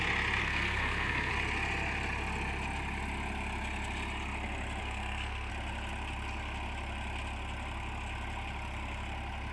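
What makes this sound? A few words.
tractor engine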